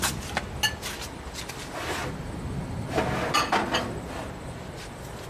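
Handling noise as a hand-held camera is moved, scattered clicks and a soft rustle, over a low steady outdoor rumble.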